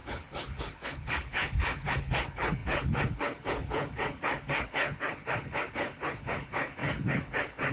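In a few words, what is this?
steam locomotive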